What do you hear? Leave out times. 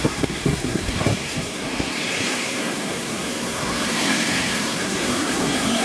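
Abrasive-drum belt sanding machine running in a sheet-metal workshop, finishing stainless steel sink blanks: a loud steady noise with a faint whine.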